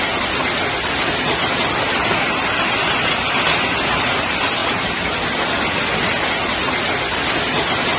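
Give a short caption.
Heavy hail falling with rain.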